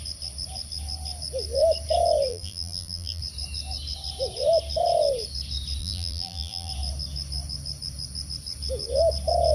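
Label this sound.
dove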